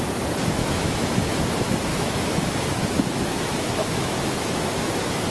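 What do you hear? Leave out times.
Waterfall rushing: a steady wash of falling water with no let-up.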